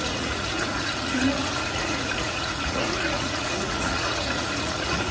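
Steady, faint rush of moving water in an aquarium, like a filter or aeration running.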